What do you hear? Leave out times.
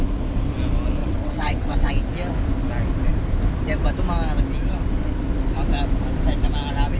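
Steady engine and road noise heard inside a moving car's cabin, with indistinct voices talking at times over it.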